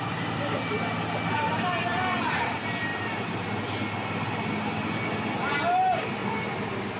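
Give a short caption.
Heavy three-axle truck's diesel engine pulling slowly up a steep hairpin bend.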